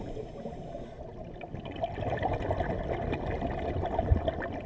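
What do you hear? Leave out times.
Scuba diver's breathing heard underwater through the camera.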